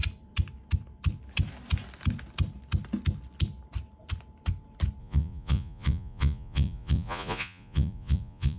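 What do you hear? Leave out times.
Stone pestle pounding chillies, garlic, shallots, dried anchovies and belacan in a stone mortar to make sambal. A few separate knocks come first.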